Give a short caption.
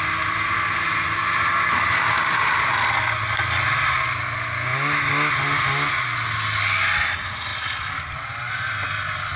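Polaris Indy 500 snowmobile's two-stroke twin engine accelerating again and again, its pitch climbing through several rises and holding steady between them, over a steady rush of wind and track noise.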